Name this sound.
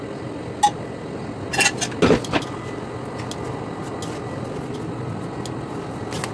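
dough scraper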